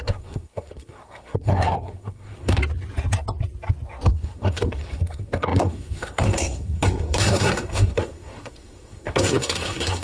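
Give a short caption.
Clicks and scrapes of plumber's pliers and hands working the slip nuts of a chrome sink P-trap.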